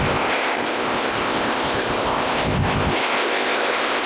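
Steady rushing of wind and shallow water, with low gusts of wind buffeting the microphone now and then.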